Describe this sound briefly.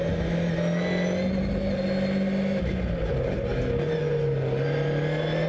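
Ford Focus rallycross Supercar's turbocharged four-cylinder engine heard from inside the cabin, revving hard and dropping back again and again as it shifts gears and lifts for corners.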